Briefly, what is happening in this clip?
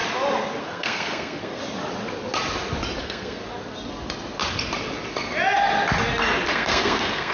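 Badminton rackets striking a shuttlecock in a rally.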